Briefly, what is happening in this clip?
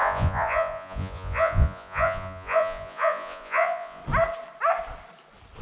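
Hunting dogs barking in clusters of short, high yelping calls, over and over, as they work the cover for wild boar. Footsteps thud on the forest trail in between.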